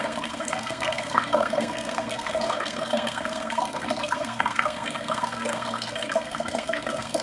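Water running steadily from a wall tap and splashing below it as hands are wetted in the stream.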